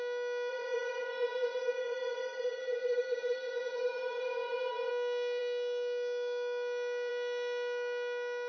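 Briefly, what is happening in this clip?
ASC T-121 outdoor warning siren sounding its steady alert signal: one loud, unbroken tone at a fixed pitch, swelling and dipping gently in loudness.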